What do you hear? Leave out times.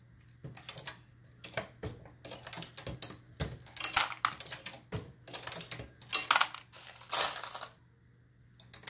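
Dillon RL550B progressive reloading press being cycled by hand while loading .223: irregular metallic clanks and clicks from the handle stroke and the press, with brass cartridge cases clinking. There are a couple of short pauses.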